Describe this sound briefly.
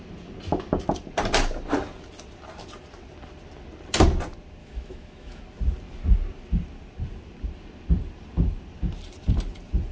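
Irregular knocks, bumps and clicks at a door, mixed with handheld camera handling noise.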